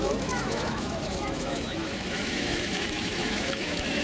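People talking in the background, then from about halfway in the steady splashing of water falling from a tiered fountain comes in and carries on.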